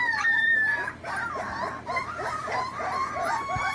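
A litter of three-week-old puppies crying and yelping together, many short high-pitched cries overlapping, with a few drawn out into longer whines.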